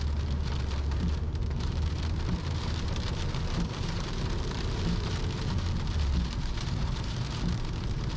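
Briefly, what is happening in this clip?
Ford Focus 1.6 petrol four-cylinder car on the move: a steady low engine drone that shifts in pitch a few times as engine speed changes, under a steady hiss of road noise.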